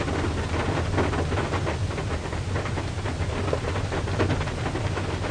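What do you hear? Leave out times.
Rain falling on the roof and windows of a Toyota 4Runner, heard from inside the back of the vehicle: many separate drops ticking over a soft hiss, with a steady low rumble underneath.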